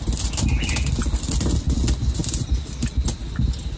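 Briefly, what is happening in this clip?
Small wood campfire crackling with irregular sharp pops over a steady low rumble.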